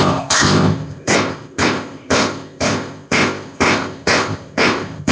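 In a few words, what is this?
hammer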